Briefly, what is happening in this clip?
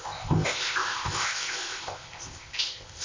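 Kitchen faucet running into a sink, water splashing as hands are rinsed under the stream.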